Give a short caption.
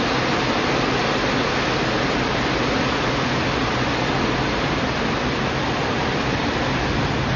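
Heavy rain pouring down in a steady, dense hiss, at full strength again after a brief lull.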